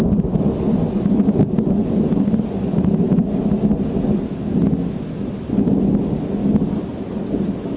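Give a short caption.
Long rolling thunder from a dry thunderstorm: a deep rumble that swells and surges repeatedly.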